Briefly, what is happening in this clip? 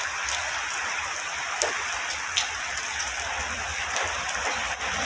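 Light rain falling, a quiet steady hiss with a few sharp drips.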